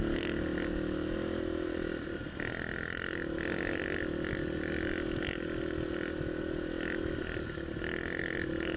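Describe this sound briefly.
A dirt bike's engine running under way, its pitch rising and falling with the throttle.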